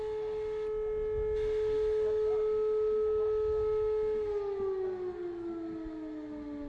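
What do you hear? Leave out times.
Electric train's traction motor whine.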